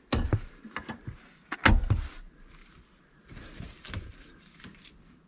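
Scattered clicks and knocks of a wiring harness and its plastic connectors being handled under a pickup's steering column, the loudest about one and a half seconds in.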